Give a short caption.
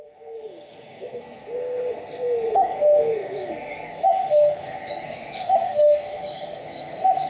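Birdsong: a low two-note call.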